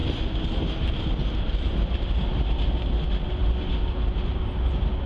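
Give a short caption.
Maintenance-of-way work train's camp cars rolling past on the rails, a steady rumble of wheels on track with a constant high-pitched hiss above it.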